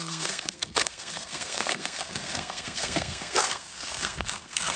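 A fabric bag being opened and rummaged, with rustling and irregular knocks and clicks as the walking sticks inside are handled and pulled out.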